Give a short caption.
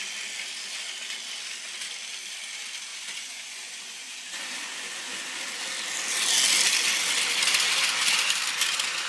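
Plarail toy train, a model of the Tobu 100 series Spacia, running on plastic track: its battery motor and gearbox whirr and the wheels rattle over the track joints. The sound grows louder several times as the train passes close.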